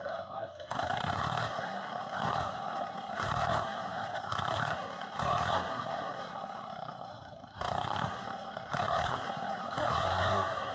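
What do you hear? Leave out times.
Tractor engine running under load, driving the hydraulic tipper that raises a trailer full of manure, with people talking over it.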